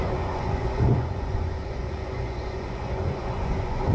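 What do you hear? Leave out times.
Intercity passenger carriage running along the track, heard from inside the last car: a steady rumble of wheels on rail with a constant hum.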